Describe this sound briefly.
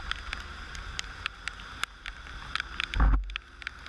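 Raindrops hitting the camera on a motorcycle ridden in heavy rain, a dense patter of sharp clicks over steady wind rumble.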